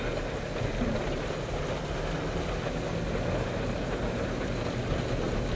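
A car running, heard from inside its cabin while driving in the rain: a steady low engine hum under an even hiss from the wet road and rain.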